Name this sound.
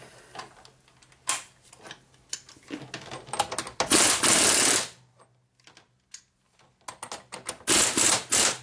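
power hammer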